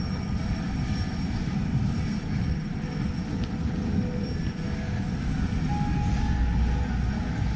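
Steady low rumble and hiss of a large airport terminal hall's ambience.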